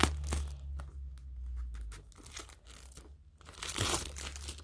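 Clear plastic shrink-wrap being torn and peeled off a small cardboard box, crinkling in irregular bursts, with a louder burst of crinkling about four seconds in.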